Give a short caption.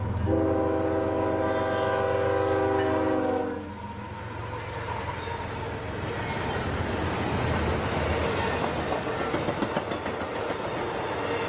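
Nathan K5HL five-chime air horn on a CSX GE ES44AH locomotive sounding the grade-crossing signal: long, long, short, long, with the diesel rumble growing as it nears.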